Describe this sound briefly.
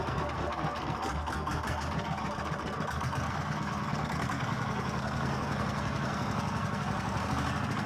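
A ZS1115 single-cylinder diesel engine.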